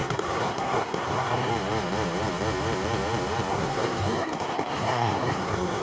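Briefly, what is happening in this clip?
Chainsaw running at full throttle, ripping lengthwise through a log to cut planks, its pitch wavering as it works under load.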